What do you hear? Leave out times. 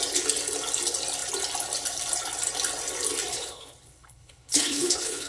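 Cane corso urinating into a toilet bowl.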